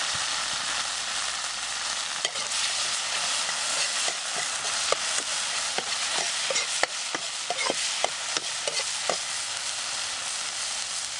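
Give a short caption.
Chopped aromatics sizzling in hot oil in a steel wok over a wood fire, a steady hiss with scattered pops.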